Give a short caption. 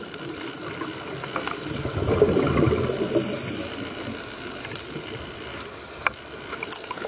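Underwater sound picked up by a diver's camera: a steady hiss of water with a faint hum and scattered clicks.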